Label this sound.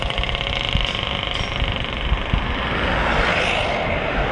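traffic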